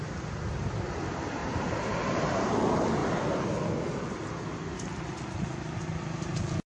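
Steady road traffic noise, swelling about two and a half seconds in as a vehicle passes by, with the sound cutting out for an instant about six and a half seconds in.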